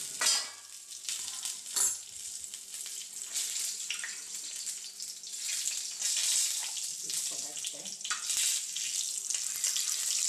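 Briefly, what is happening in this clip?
Stuffed green chillies sizzling in oil on a hot iron tava over a low gas flame.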